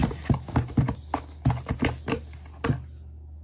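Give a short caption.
A kitten's claws scratching and batting at the inside of a cardboard box.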